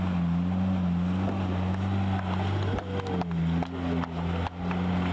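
Four-wheel-drive wagon's engine running under load as it drives through a river crossing and climbs out, its pitch rising and falling with the throttle over a splashing wash of water. A few sharp knocks come between about two and a half and four and a half seconds in.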